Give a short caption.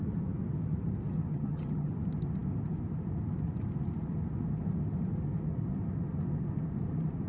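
Steady low rumble of an Airbus A350-1000 airliner cabin in cruise, engine and airflow noise, with a few faint clicks from the meal tray and its packaging.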